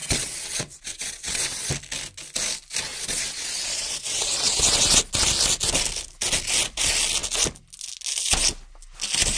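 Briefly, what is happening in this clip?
Hook-and-loop (Velcro) strips being peeled off a board, with a crisp ripping sound.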